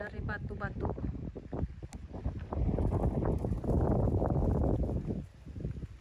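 Wind buffeting the microphone outdoors, a low rumble that is heaviest from about three to five seconds in.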